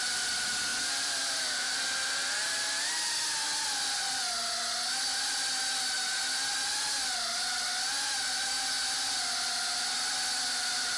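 FPV quadcopter's brushless motors and propellers whining loudly from close by, a steady buzz whose pitch wavers up and down as the throttle changes through the turns.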